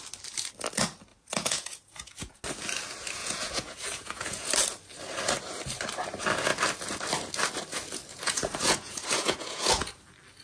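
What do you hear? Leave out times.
Plastic shrink wrap being torn off a small cardboard toy box and the packaging opened.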